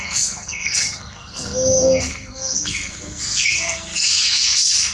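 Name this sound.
bird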